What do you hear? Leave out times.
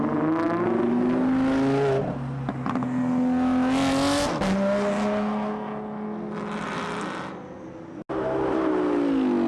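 Supercar engines revving hard as cars accelerate away one after another, among them a Lamborghini Huracán Performante and a sport motorcycle. The pitch climbs and drops again and again through the gears, in four loud stretches broken by abrupt cuts.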